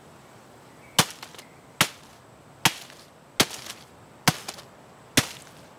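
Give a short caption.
Firewood being chopped and broken.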